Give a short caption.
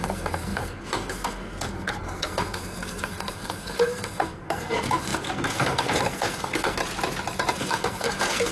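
A metal spoon stirring and scraping around a small stainless-steel bowl of thick tomato sauce, with repeated light clinks of the spoon against the bowl as tomato paste is mixed with water and herbs.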